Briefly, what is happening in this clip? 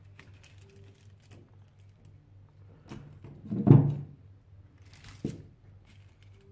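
Thin separator film and electrode foil of a disassembled Samsung 18650 lithium-ion cell being peeled apart and unrolled by gloved hands: scattered crinkling and tearing.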